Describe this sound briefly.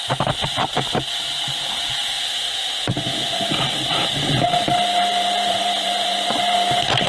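Industrial gutter vacuum sucking moss and debris through its pole-mounted nozzle: a loud rush of air with rapid rattling and crackling as debris is drawn up the tube.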